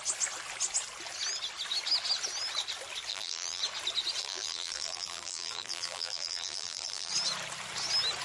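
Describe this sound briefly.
Rain falling and water pouring steadily, with a small songbird twittering in quick high chirps throughout.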